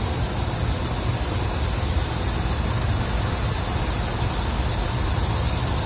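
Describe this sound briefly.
Annual cicadas singing.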